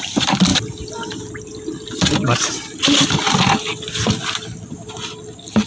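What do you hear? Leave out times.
Irregular splashes and drips of water as a freshly caught fish is handled in a plastic bucket, with scattered light knocks.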